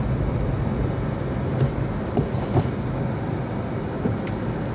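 Steady low rumble of a Hyundai Verna heard from inside its cabin, with a few sharp clicks, the loudest about two and a half seconds in.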